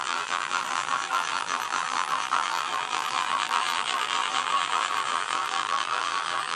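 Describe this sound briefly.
Sound-equipped HO-scale model steam locomotives running with their sound systems on: a steady stream of steam chuffs and hiss from the models' speakers.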